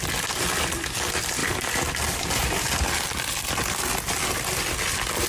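USPS Priority Mail envelope crinkling and rustling as it is handled and opened, with one louder crackle near the end.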